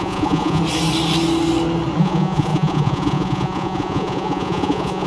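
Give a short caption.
Yarn drawn through crocheted fabric while sewing a seam with a yarn needle.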